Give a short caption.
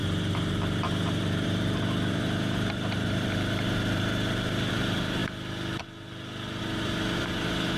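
Small helicopter's engine and main rotor heard from inside the cabin, running up to speed.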